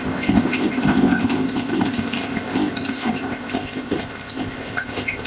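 Cat lapping a drink from a bowl: faint, quick wet licking clicks.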